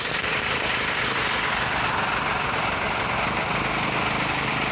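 Heavy truck's engine running steadily, a low rumble under a broad rushing noise.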